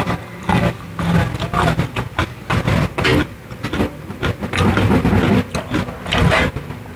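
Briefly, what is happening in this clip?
Close-miked chewing and mouth sounds: irregular smacks and clicks as a mouthful is chewed with lips closed.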